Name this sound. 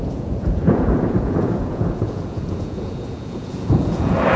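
rumble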